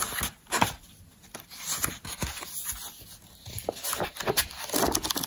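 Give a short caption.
Paper pages of a book being turned and flipped, rustling in irregular bursts.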